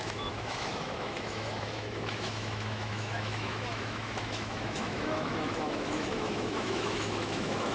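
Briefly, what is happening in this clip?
Steady low hum of a detachable high-speed quad chairlift's terminal machinery at the loading station, under a constant wash of noise as the chairs run through. Indistinct voices of people in the lift line sound beneath it.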